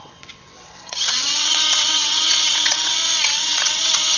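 Battery-powered electric pepper mill grinding peppercorns, starting about a second in: a steady motor whine with a gritty hiss and small crackling clicks.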